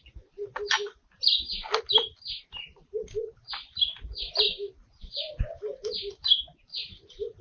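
Birds calling: a dove cooing in short low notes in twos and threes, over frequent higher chirps from other birds. There are a few scratchy crackles as well, from hands digging through dry potting soil.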